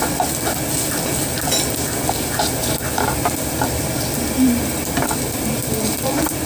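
Minced garlic sizzling in oil in a nonstick frying pan, stirred with a wooden spoon that scrapes and taps against the pan now and then. The garlic is being sautéed until it browns.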